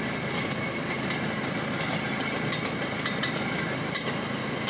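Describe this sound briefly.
Railroad speeder (track motorcar) rolling along the rails: a steady engine and running noise with a faint high whine, broken by irregular sharp clicks and knocks from the wheels on the track.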